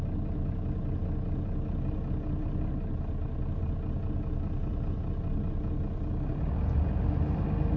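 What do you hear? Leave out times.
A bus engine idling steadily, heard from inside the cabin.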